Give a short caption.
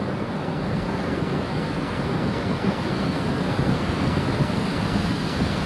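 John Deere 7750 self-propelled forage harvester chopping ear corn: a steady, dense rushing noise from the machine at work, with a steady low engine hum underneath.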